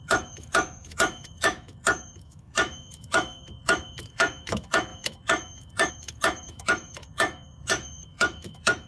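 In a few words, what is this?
hammer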